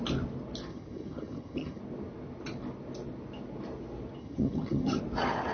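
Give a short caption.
Metal spoon and fork clinking and scraping against a ceramic bowl and plates in scattered, irregular clicks, with chewing between.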